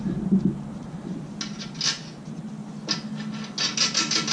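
Steel parts of an engine hoist clinking and scraping as a support arm is fitted onto the base and its bolt hardware handled, with a few separate knocks and then a quick run of small metal clicks near the end.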